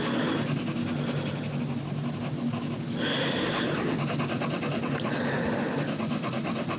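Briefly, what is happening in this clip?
Graphite pencil shading on paper: faint, continuous scratching of the lead stroked back and forth to fill in an area.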